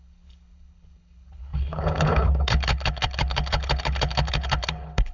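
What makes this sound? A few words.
paintball gun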